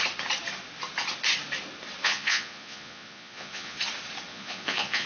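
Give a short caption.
A deck of cards being shuffled by hand: quick, irregular flicks and slaps of the cards against each other, in clusters with short pauses.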